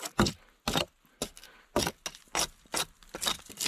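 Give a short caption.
Dry dead branches and twigs cracking, snapping and rustling as they are broken and handled, in many quick snaps throughout.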